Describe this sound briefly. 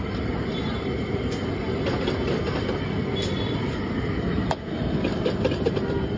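Metal spatula clanking and scraping in a large wok as noodles are stir-fried, with short metallic clicks throughout. Under it runs a steady sizzle of frying oil and a gas burner.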